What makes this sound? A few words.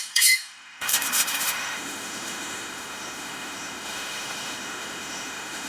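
insects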